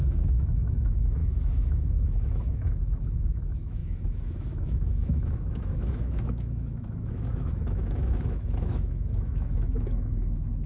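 Car rolling slowly over a rough dirt track, heard from inside the cabin: a steady low rumble from engine and tyres, with scattered light knocks and rattles from the body.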